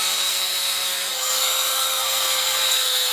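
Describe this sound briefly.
Makita 36-volt cordless track saw cutting through 3/4-inch plywood along its guide rail at full blade depth.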